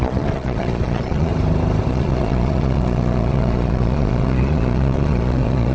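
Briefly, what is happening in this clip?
Golf cart driving along a street: a steady motor drone with several held tones over rumbling road noise.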